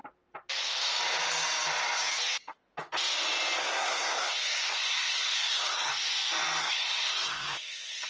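Angle grinder's cut-off disc grinding through square steel tube. A few light clicks come first, then the cutting runs in two stretches with a short break about two and a half seconds in, and it drops lower near the end.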